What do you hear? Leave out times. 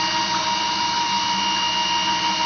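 ATV electric winch running steadily as it pays out its steel wire-rope cable, a constant motor whine with no change in speed.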